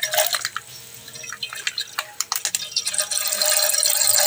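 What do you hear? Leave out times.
Milk poured from a plastic pouch into a stainless steel pot, a faint stream of splashing and dripping.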